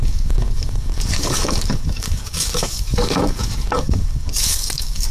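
Handling noise and rustling: irregular crackles and sharp knocks over a low rumble, with louder scraping bursts about one and a half, three and a half and four and a half seconds in.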